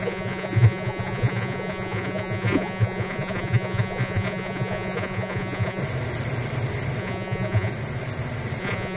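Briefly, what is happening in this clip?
16mm film projector running with a steady mechanical hum.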